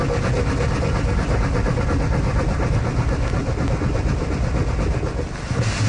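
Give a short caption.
Wax crayon scribbled rapidly back and forth on paper: a steady run of faint, scratchy strokes as black is laid over a drawing.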